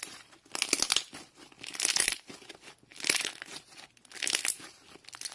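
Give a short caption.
Soufflé slime being stretched and squeezed by hand.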